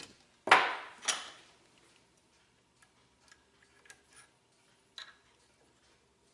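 Small metal parts of lathe tooling knocking and clicking as they are handled and fitted together by hand. Two sharp clunks with a short ring come about half a second in, then scattered light taps and clicks.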